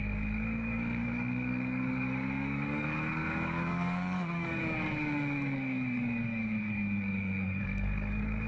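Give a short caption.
Single-cylinder four-stroke engine of a YCF 125cc pit bike, heard close up from on the bike, revving up and dropping back several times as it accelerates along the straights and slows for the corners.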